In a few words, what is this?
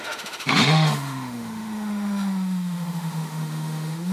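car engine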